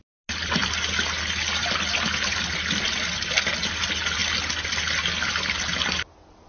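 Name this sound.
water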